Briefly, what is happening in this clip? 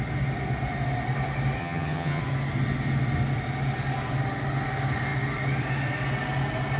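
Team Associated RC10B6.4D electric 2WD RC buggy running laps, its motor and gears whining and rising and falling in pitch as the throttle changes, over a steady low hum.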